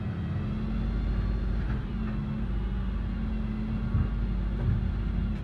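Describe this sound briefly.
Dennis Eagle refuse truck's diesel engine running as the truck moves slowly, heard from inside the cab: a steady low rumble and hum with higher whines that rise and fall now and then.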